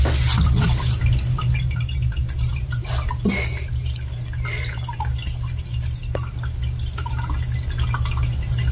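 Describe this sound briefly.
A grooming brush being worked through a cat's fur: faint, irregular clicks and rustles over a low, steady hum.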